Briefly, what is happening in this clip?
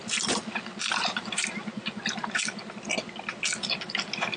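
Close-miked mouth sounds of eating a Taco Bell breakfast Crunchwrap.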